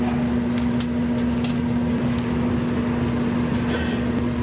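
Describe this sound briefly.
A machine's motor humming steadily at one pitch, with scattered sharp clacks and knocks over it.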